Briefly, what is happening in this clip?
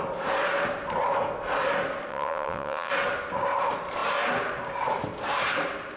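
A block of beeswax is rubbed back and forth over the blade of an upturned old wooden hand plane, shaving it into flakes.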